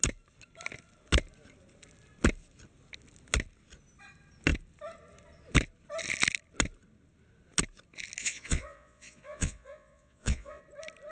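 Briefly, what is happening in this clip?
Small woodland stream and waterfall running with a steady rush.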